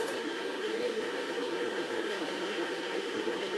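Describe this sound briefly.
Paint spray booth's exhaust fans running: a steady rush of air with a constant hum underneath.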